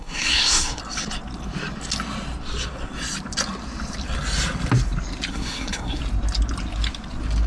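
Close-up eating sounds of saucy chicken wings: wet chewing and lip-smacking, with fingers tearing meat off the bones and a few sharp clicks.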